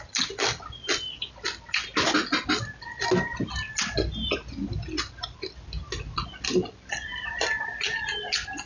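Close-miked crunching and chewing of crispy deep-fried baby crabs: a run of sharp crackling clicks, thickest in the first half and thinning out later. Birds call in the background.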